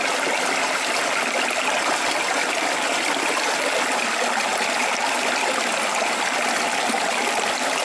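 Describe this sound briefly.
Small mountain creek spilling in two little cascades over mossy rocks into a shallow pool: a steady splashing, babbling rush of water, light and without deep rumble.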